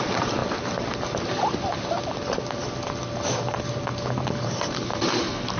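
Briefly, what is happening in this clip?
Dogs in a whelping box: scattered soft clicks and rustling.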